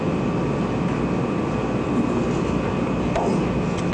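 Steady room hum and hiss with a faint high-pitched whine running through it, and a brief faint sound a little after three seconds.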